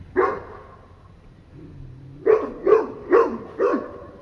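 A dog barking: a single bark, then after a pause four barks in quick succession, about two a second, and one more at the end.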